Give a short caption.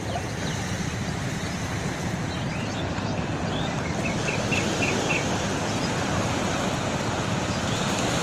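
Steady seaside ambience: a wash of surf with wind buffeting the microphone.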